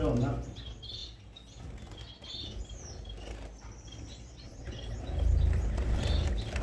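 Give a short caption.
Gouldian finches fluttering their wings as they flit about a wire cage, with short high chirps scattered throughout.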